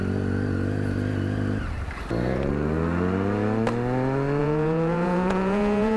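Triumph Street Triple's three-cylinder engine running at steady revs, then a brief drop about one and a half seconds in as the rider shifts up. After the shift the engine note climbs steadily as the bike accelerates hard through the gear.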